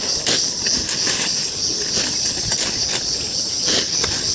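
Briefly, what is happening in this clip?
A steady, shrill chorus of insects holds a high, slightly pulsing drone throughout.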